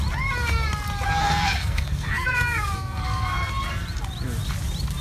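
Two drawn-out animal cries, each sliding up and then down in pitch, about half a second and two seconds in. From about halfway, a run of short high chirps repeats about three times a second over a steady low rumble.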